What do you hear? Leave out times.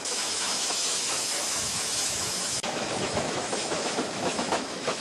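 Broad-gauge steam locomotive 520 running with its train: steady running noise of the engine and wheels on the rails.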